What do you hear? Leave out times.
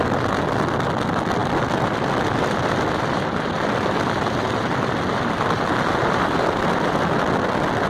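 Steady rush of wind and road noise from a moving car, heard through its open side window.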